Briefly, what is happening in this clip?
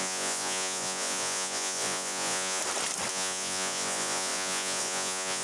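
Water falling onto rocks and spattering, a steady, unchanging splashing hiss.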